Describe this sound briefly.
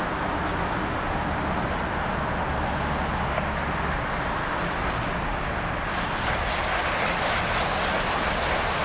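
Steady road and traffic noise from a moving bicycle ride, an even rumble with no single event standing out.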